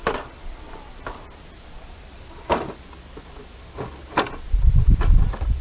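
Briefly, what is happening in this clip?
A scale RC rock crawler working over sandstone: a few separate knocks and clicks as its tyres and chassis bump against the rock.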